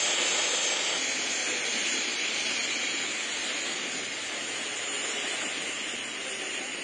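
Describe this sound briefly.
Twin-engine jet airliner's engines running as it taxis in.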